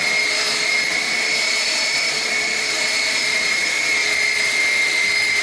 Sound effects > Objects / House appliances
TOOLPowr-Samsung Galaxy Smartphone, CU Sander, Sanding Wood Nicholas Judy TDC
A sander sanding wood.